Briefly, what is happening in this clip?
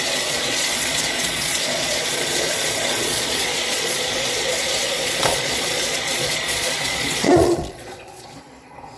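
A bathroom tap running steadily into a sink.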